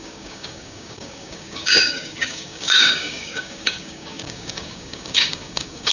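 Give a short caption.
Sharp clinks and taps of a wire egg separator, a spoon and a spatula against glass mixing bowls, some ringing briefly. They come in short clusters with quiet gaps between.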